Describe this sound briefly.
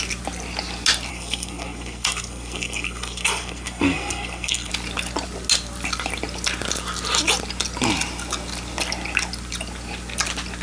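Crunchy biting and chewing of crispy deep-fried chicken legs and tater tots: irregular crisp crackles and wet mouth sounds. A steady low electrical hum runs underneath.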